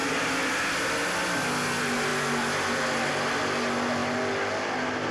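Drag race cars' engines running loudly at the starting line, holding steady revs that step up or down a couple of times.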